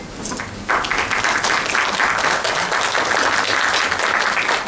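Audience applauding, breaking out suddenly about a second in.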